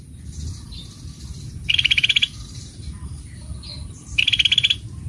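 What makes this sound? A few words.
songbird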